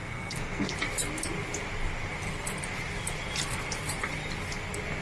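A metal spoon stirring and scooping soft, syrup-soaked bread pudding (double ka meetha) in a bowl: faint scattered clicks and taps of the spoon against the bowl with soft squishing of the moist pudding.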